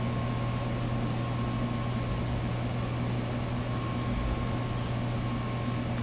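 Steady low hum with a faint hiss: room noise. A brief high ring sounds near the end.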